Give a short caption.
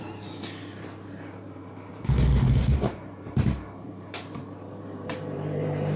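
Candy Grand'O Vita front-loading washing machine in a rinse: the motor hums steadily while the drum turns, with a few light clicks.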